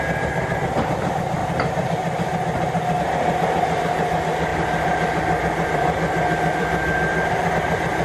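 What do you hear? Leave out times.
Steady electrical hum and whine heard inside a car of a Sotetsu 7000 series electric train, holding an even pitch with no acceleration or braking.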